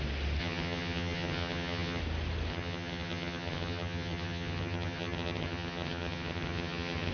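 Steady outdoor background noise: a constant hiss with a low rumble underneath and no distinct events.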